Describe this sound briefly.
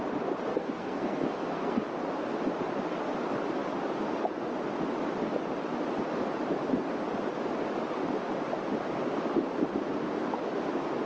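Steady rushing of running water, with a few faint clicks.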